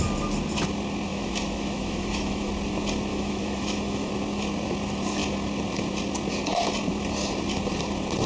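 Room tone with a steady low hum and faint scattered handling clicks and rustles, with one brief louder handling noise about two-thirds of the way through.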